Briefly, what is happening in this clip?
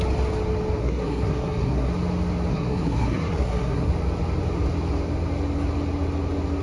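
2001 Nova LFS city bus with its Cummins ISC diesel engine, heard from inside the cabin while driving at speed: a steady low drone with road noise and several whining tones.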